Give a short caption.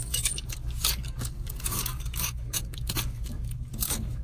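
Plastic clothes hangers clacking against each other as shirts are pushed along a rack one at a time: many sharp clicks at an uneven pace, over a steady low hum.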